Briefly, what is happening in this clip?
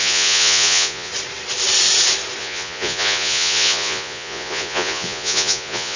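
Cardboard packaging handled on a table: a long shipping box rubbed and slid open and a white inner box pulled out and opened, in irregular scraping and rustling swells with a couple of sharp knocks late on.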